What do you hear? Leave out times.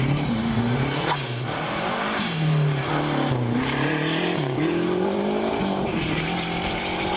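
Rally car engines revving hard under full throttle, the pitch climbing and dropping again and again through gear changes, with tyres skidding.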